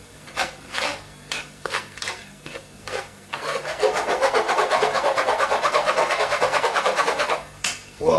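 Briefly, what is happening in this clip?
Blended cucumber pulp being scraped and pressed through a mesh strainer to force the juice out.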